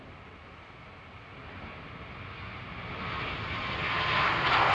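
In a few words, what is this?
jet airliner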